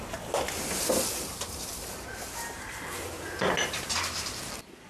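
A few sharp clanks and knocks, about half a second, one second and three and a half seconds in, the last a quick cluster and the loudest, as things are handled at a cattle stall's wooden feed trough.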